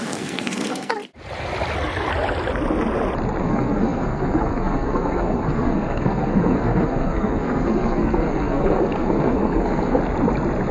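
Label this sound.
river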